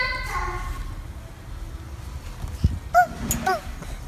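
A toddler's high-pitched squeal that ends about half a second in, then low rumbling with one sharp thump from the trampoline, and two short high yelps near the end.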